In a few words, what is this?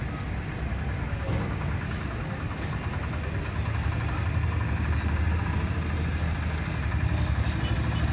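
engine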